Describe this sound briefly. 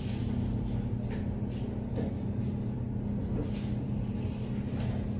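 Steady low room hum with a constant drone, over which a mechanical pencil faintly scratches on paper in short, scattered strokes.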